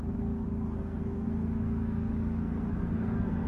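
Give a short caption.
A steady low mechanical hum with a held droning tone, unchanging in level.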